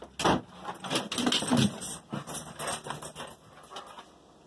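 Clicks, knocks and jingling from a door being opened and a dog moving about, dying away about four seconds in.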